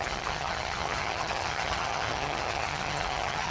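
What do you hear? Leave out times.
Kadboli dough rings deep-frying in hot oil: a steady sizzle with fine scattered crackles, the bubbling of moisture cooking out of the dough.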